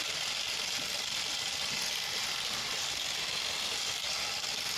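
Nu Skin LumiSpa facial cleansing device running, its oscillating head working cleansing gel over wet skin with a steady, even whirring hiss. A brief voice sound at the very start.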